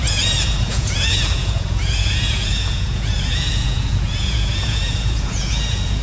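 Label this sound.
animal call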